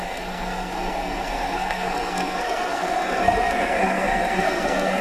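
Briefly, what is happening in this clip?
Muffled underwater sound through a camera's waterproof housing.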